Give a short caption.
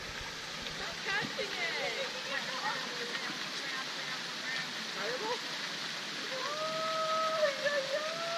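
Water falling steadily from a pool fountain.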